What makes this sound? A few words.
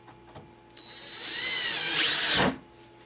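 cordless drill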